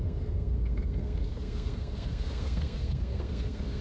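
Ford F-150 pickup driving slowly, heard from inside the cab: a steady low engine and road rumble, with a faint hiss that swells and fades around the middle.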